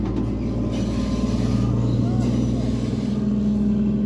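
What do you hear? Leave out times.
Diesel locomotive running close by, a steady low engine drone, with a stretch of clanking and knocking from the train rolling past.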